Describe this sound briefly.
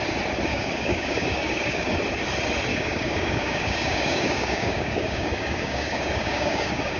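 Steady rumble of road and engine noise from vehicles driving along a highway.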